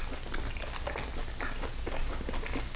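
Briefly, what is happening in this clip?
A person chewing a mouthful of seasoned raw beef (yukhoe) with the mouth closed, close to a collar microphone: a run of small irregular mouth clicks. A steady low hum lies underneath.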